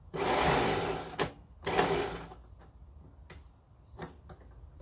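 Datsun 1000 starter motor, energised by shorting across it, whirring in two short bursts of about a second and half a second, with several sharp clicks between and after. The starter is not engaging the engine, which the owner suspects comes from worn teeth on the flywheel ring gear.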